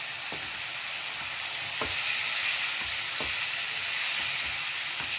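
Onion-tomato masala with a little water added sizzling steadily in oil in a non-stick kadhai while being stirred with a spatula, with a few soft knocks of the spatula against the pan. This is the bhuna stage, where the spices are roasted until the oil separates.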